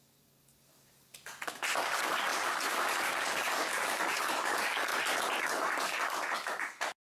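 Audience applauding at the end of a talk. The clapping swells in after a second or so of quiet and cuts off abruptly near the end.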